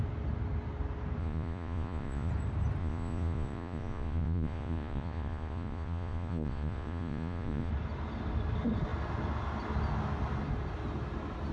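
Steady low rumble of road traffic, with a few brief faint chirps in the middle and later part.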